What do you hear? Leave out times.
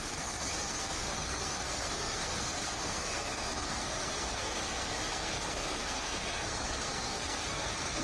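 Crane barge's engine running steadily while the concrete block hangs on the hook, a continuous rumble and hiss with no clear rise or fall.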